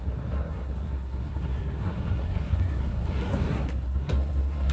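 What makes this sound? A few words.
excavator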